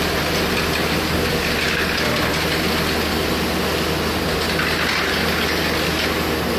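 Airless paint sprayer's pump running with a steady hum, with two short hissing spray bursts, the first about one and a half seconds in and the second about four and a half seconds in.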